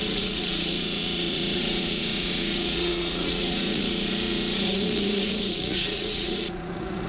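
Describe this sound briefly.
Harbor Freight 12-inch disc sander running with a steady motor hum while a block of wood is pressed against the spinning sanding disc. There are three spells of gritty sanding hiss.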